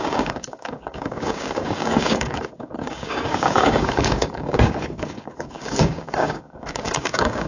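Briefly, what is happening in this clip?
Clear plastic packaging crinkling and rustling as it is handled and pried open to free the figure. Irregular sharp snaps and clicks run through it.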